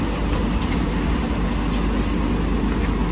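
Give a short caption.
A car engine idling with a steady low rumble, with a few light knocks of footsteps coming down outdoor stairs.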